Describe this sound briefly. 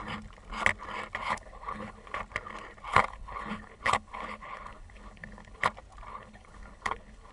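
Underwater sound picked up by a GoPro in a towed TrollPro housing: irregular clicks, knocks and scrapes of the housing and water moving past it, over a low steady hum.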